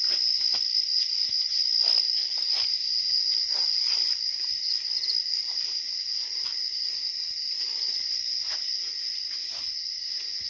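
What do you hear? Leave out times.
Night insect chorus, mainly crickets, trilling steadily at a high pitch.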